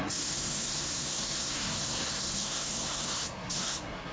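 Air spray gun hissing as it sprays thinners mixed with the last of the clear coat to melt in the blend edge: one steady spray for about three seconds, then a few short bursts near the end as the trigger is pulled and released.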